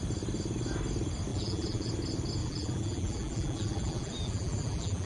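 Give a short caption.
Insect chorus: a steady high-pitched buzz with repeating chirping trills, joined now and then by short bird chirps.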